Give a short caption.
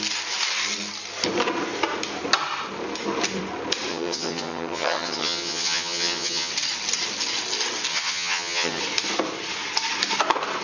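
Infinity Nado spinning tops whirring in a plastic battle arena, clattering and clinking as their metal rims strike each other and the arena walls, in a rapid run of clicks and knocks.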